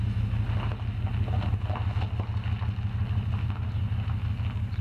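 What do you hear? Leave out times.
An engine idling steadily with a deep, even hum, with a few faint knocks above it.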